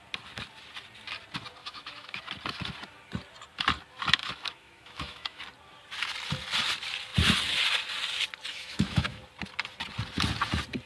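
Cardboard boxes being rummaged through and pulled out of a packed shipping carton: irregular rustling and scraping with light knocks of cardboard on cardboard.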